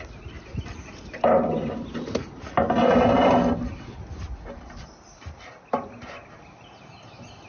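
Length of painted metal edge trim being handled on a plywood roof deck: it clatters and rattles as it is picked up and laid down twice, scraping across the wood. A couple of sharp snips from tin snips follow about five and a half seconds in.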